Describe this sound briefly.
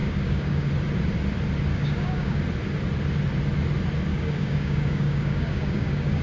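Cabin noise of a twin-engine jet airliner taxiing with its engines at idle.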